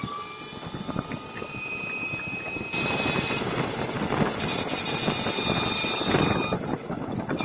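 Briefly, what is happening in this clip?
Motorcycle riding through traffic, heard from the bike itself.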